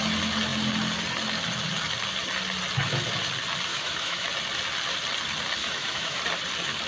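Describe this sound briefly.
Fried fish sizzling in a hot stainless-steel pot on a bed of sautéed aromatics.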